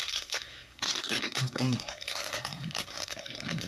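Plastic packet of a Lego Marvel minifigure blind bag crinkling in the hands as it is pulled at and worked open, in irregular crackles with a short lull about a second in.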